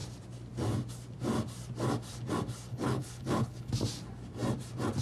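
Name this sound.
pen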